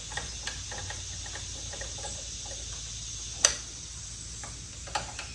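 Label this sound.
screwdriver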